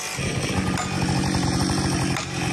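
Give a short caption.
Two-stroke chainsaw felling a conifer. It is revved up and blipped several times.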